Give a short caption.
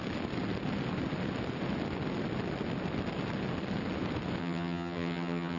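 Quadcopter's electric motors and propellers running, heard from the GoPro carried on the craft, with strong wind rushing over the microphone.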